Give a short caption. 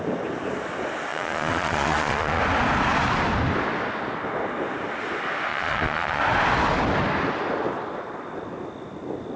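Several vehicles passing one after another on a highway. An engine note climbs as the first one approaches.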